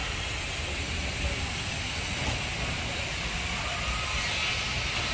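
Steady outdoor background noise: an uneven low rumble with an even hiss over it, and no distinct events.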